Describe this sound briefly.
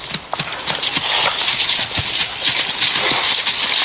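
Horse's hoofbeats on grass strewn with dry leaves, with the leaves rustling and crunching under the hooves, loudest as the horse passes close.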